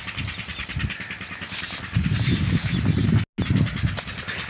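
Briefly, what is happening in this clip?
An engine running steadily with a rapid, even beat.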